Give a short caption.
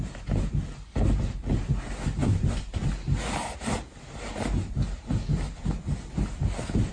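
Sneakered feet stepping and bouncing on a mattress under a thick duvet.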